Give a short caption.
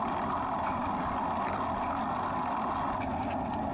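Steady rushing noise of wind and movement on a running runner's action-camera microphone, its upper hiss dropping away briefly a few times.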